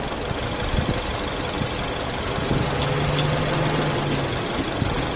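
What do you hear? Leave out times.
2004 Subaru Legacy 2.0 GT spec.B's turbocharged EJ20 flat-four idling with the bonnet open.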